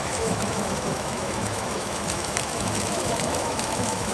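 Sausages frying in a pan on a Trangia spirit stove, a steady low sizzle, with a few light clicks.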